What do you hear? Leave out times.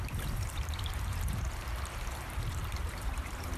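Running mountain stream, a steady rush of water with a heavy low rumble that rises and falls.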